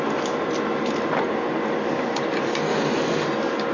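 Steady background hiss with a faint steady hum from the powered test bench, broken by a few faint light clicks as the radio is handled.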